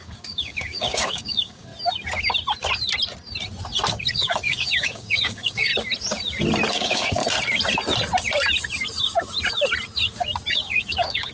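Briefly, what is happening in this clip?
A group of young francolins making many short, high chirping calls while they peck and scratch in dry soil, with frequent sharp clicks and taps.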